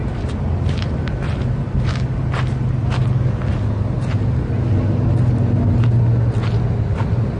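Footsteps of a person walking, heard as a string of short clicks at uneven spacing. Under them runs a steady low hum that gets louder about four and a half to six and a half seconds in.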